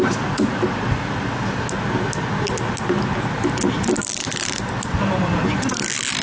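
Fingers picking at and peeling the plastic film seal off the cap of a glass coffee-milk bottle: scattered small clicks and crinkles, with two longer crinkling tears about four and six seconds in.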